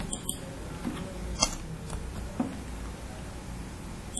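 A few sharp clicks from a computer mouse and keyboard as code is selected, copied and pasted: a quick pair soon after the start, a single click under two seconds in, and another quick pair near the end, over a faint low room hum.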